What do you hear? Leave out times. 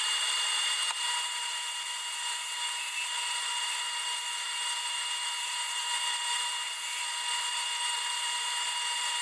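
Wood lathe running with a steady motor whine while a hand turning tool cuts a small spinning piece of wood with a hiss.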